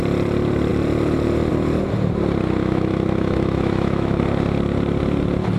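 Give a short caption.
Royal Enfield motorcycle's single-cylinder engine running steadily at road speed, heard from the rider's position with wind rushing over the microphone.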